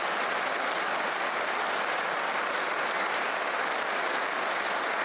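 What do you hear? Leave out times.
Large seated audience applauding, a dense, even clapping that starts suddenly and holds at a steady level.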